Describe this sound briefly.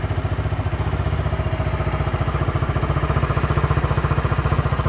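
Yamaha Vity 125 scooter's single-cylinder four-stroke engine idling steadily.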